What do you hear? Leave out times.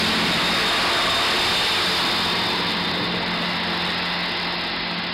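Chiltern Railways diesel multiple unit pulling out past the platform, its engines running loud with a steady low hum.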